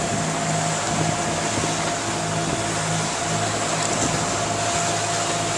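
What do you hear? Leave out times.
Wind buffeting the microphone and water rushing past the hull of a catamaran under way in choppy seas, over a steady low hum and a constant thin whine.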